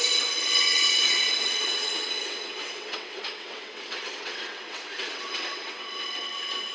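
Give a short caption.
Steel wheels of JR Freight Koki container flat wagons moving slowly through the yard, first clicking over rail joints and points.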